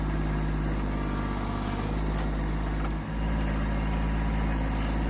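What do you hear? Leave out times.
Kubota B2601 compact tractor's three-cylinder diesel engine running steadily while the loader tries to drag a chained log on a slope.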